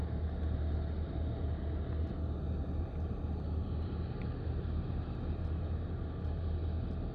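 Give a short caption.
Steady low rumble of a boat's engine, with the noise of water and wind over it.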